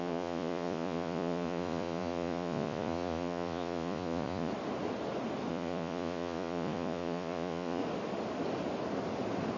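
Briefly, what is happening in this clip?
Fast-flowing river water rushing steadily, an even hiss that holds at one level.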